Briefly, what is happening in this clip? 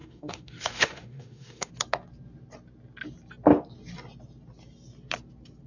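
Baseball trading cards being handled and flipped through one by one: scattered light clicks and slides of card stock.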